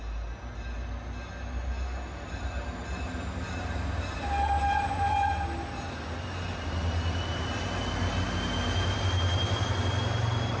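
EMD GP40-series diesel locomotive rumbling as it rolls slowly past at close range, its engine growing louder as it nears. One short, clear high tone sounds about four and a half seconds in, and a thin high whine rises slowly in pitch through the pass.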